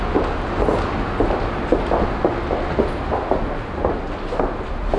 heiligenhaus, hauptstrasse, sparkasse
betrieb in der sparkassenhauptfiliale, morgens - kontoauszugdrucker, bankautomaten, papiere, schritte, stimmen
soundmap nrw: social ambiences/ listen to the people - in & outdoor nearfield recordings, listen to the people